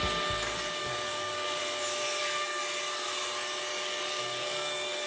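Table saw running steadily as it rips a thin mahogany strip along the fence, a constant whine over the noise of the cut.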